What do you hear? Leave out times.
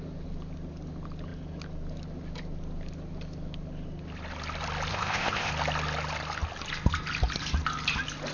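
Water trickling, over a steady low hum.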